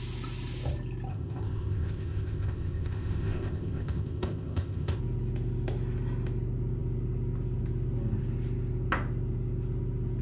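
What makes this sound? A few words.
tap water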